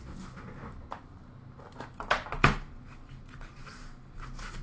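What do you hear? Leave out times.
Trading-card packaging being handled and opened by hand: irregular tearing and crinkling of wrap, with sharp clicks and knocks as card cases and boxes are moved and set down on the counter.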